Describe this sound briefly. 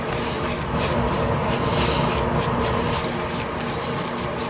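Paintbrush stroking paint onto a flat wooden star cutout: faint, quick, scratchy brush strokes over a steady low hum.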